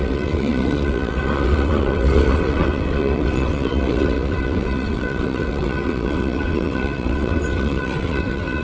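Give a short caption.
Freight train's hopper cars rolling steadily past at close range: a continuous low rumble and clatter of wheels on the rails, with a steady high ringing tone running over it.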